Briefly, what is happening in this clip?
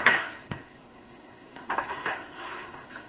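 Small glass essential-oil bottles being handled on a tabletop: a series of sharp clicks and knocks as bottles are set down and picked up and caps are worked, with some short scraping between them.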